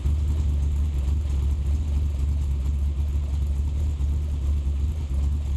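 Chokeless carbureted LT1 V8 in an S10 pickup idling steadily just after a cold start, the engine still cold.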